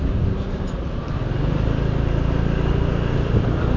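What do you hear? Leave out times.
Motor scooter engine running steadily while riding, with road and wind noise.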